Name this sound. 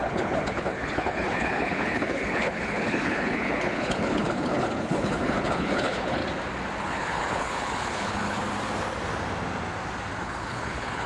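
tram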